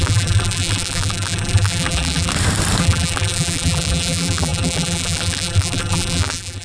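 Wood campfire crackling, with frequent sharp pops and snaps over a steady low hum. It cuts off abruptly about six seconds in, leaving a quieter outdoor background.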